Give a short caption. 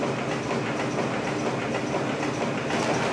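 Kohmann F 1000 window-patching machine running at production speed while punching and scoring cartons: a steady, dense mechanical clatter with a low hum underneath.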